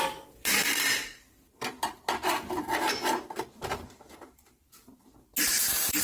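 A short burst of noise about half a second in, then scraping and rubbing as a thin sheet-steel reinforcement plate is handled and fitted against the car's floor pan. From about five and a half seconds in, the steady hiss of arc welding as the plate is welded to the body.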